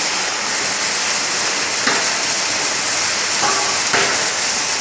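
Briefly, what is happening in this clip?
Toggle clamps on a stainless-steel sifter cover being snapped shut: a few sharp metallic clicks.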